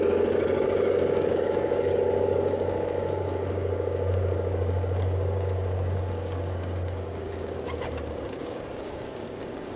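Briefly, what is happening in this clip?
Garden-scale model train rolling past on outdoor track: the diesel locomotive's electric motor and gearing whir and the wheels rattle on the rails.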